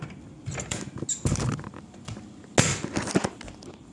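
Handling noise close to the microphone: scattered rustles and soft knocks, the loudest about three-quarters of the way in.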